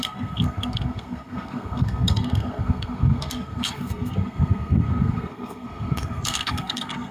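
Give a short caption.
Handling noise from a plastic HO-scale DF4B model diesel locomotive being turned over in the hands: scattered light clicks and taps of the plastic body, with soft low rubbing thumps in between.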